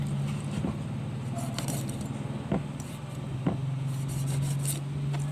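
A kitchen knife scraping and tapping on a tilapia on a wooden chopping board, with sharp clicks of the blade about once a second. A steady low hum runs underneath.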